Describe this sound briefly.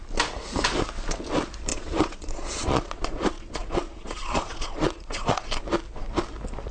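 A block of frozen shaved ice dusted with matcha powder being bitten and chewed close to the microphone.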